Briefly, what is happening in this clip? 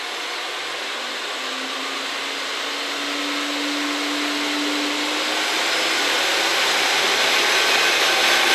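Three-car KiHa 40-series diesel railcar train (a KiHa 40 and two KiHa 47s) pulling out of a station.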